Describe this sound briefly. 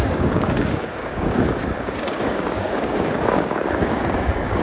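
Steady outdoor background noise.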